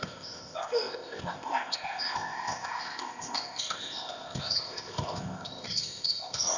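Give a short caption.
A basketball bouncing on a wooden gym court during play, with players' and spectators' voices throughout, echoing in the large hall.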